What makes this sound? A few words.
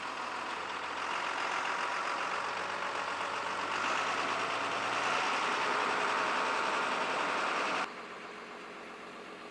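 tractor engine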